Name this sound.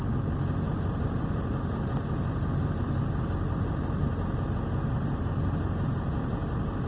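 engine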